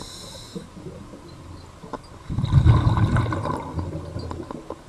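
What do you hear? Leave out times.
Scuba diver breathing through a regulator underwater, about five breaths: a short hiss on each inhale.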